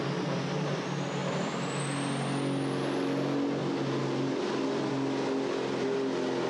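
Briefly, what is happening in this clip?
Supersports-class pulling tractor engine running loud and steady.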